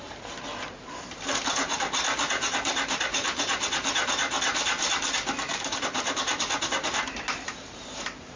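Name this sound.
sandpaper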